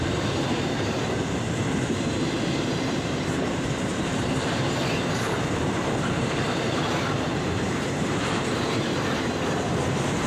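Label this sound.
freight train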